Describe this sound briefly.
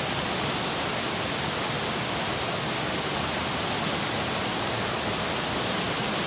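Waterfall pouring over rock inside a cave: a steady rushing hiss.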